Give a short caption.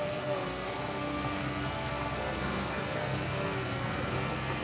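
Caterpillar 316E L hydraulic excavator working: its diesel engine runs steadily under load with a wavering whine over the drone.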